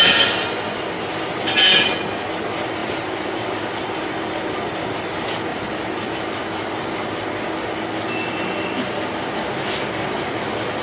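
Belt-driven metal lathe running with a steady hum. Two short, loud metallic screeches come about half a second and one and a half seconds in.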